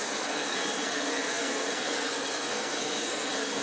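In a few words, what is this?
vacuum cleaner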